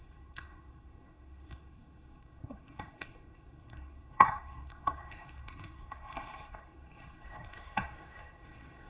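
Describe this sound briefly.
Close-miked chewing and crunching of crisp fried snack chips.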